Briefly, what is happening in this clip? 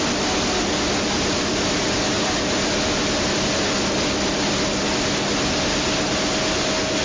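CNC stone router spindle cutting through a marble slab under a water spray: a steady, loud grinding hiss with a constant whine from the spindle.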